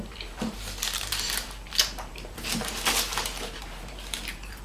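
Close-miked chewing of a mouthful of sub sandwich: soft wet mouth clicks and smacks, with a sharper click about two seconds in, thinning out toward the end.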